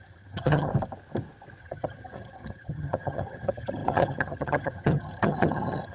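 Irregular knocks and bumps of gear and hands against a fishing kayak while a large kingfish is being landed, the loudest about half a second in and again near the end. A faint steady high tone runs under them.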